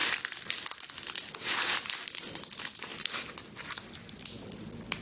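Crisp pan-fried lahmacun being folded and torn by hand, the thin crust crackling and crunching in quick, irregular snaps that are busiest in the first half and thin out toward the end; the crackle is the sign of a crisp, well-fried crust.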